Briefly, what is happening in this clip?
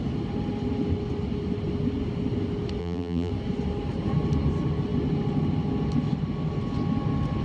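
Airbus A320 cabin noise on descent: a steady roar of the jet engines and airflow.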